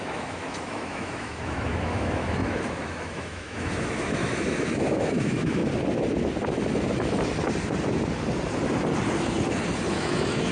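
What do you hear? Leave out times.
Busy city road traffic.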